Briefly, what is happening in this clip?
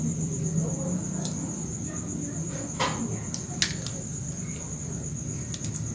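Crickets trilling in one steady high-pitched note, with scattered faint clicks over it.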